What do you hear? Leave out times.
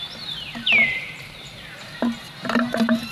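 A bird calling over and over.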